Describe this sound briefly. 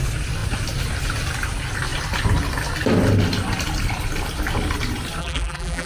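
Water running from an outdoor standpipe tap into a plastic bowl.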